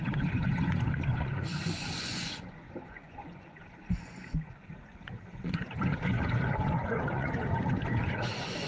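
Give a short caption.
A scuba diver breathing through a regulator, heard through the camera's underwater housing. Each inhale is a short, sharp hiss from the demand valve.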